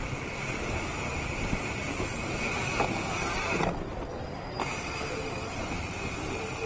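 Steady rumble of wind and road noise during a mountain-bike ride, with a high steady buzz that cuts out for about a second near the middle. A short falling squeal sounds just as the buzz stops.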